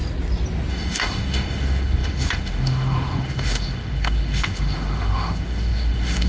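A broad hoof knife pares horn from a donkey's hoof on a wooden block. It gives about five sharp cutting clicks, the loudest about a second in, with softer scraping strokes between them.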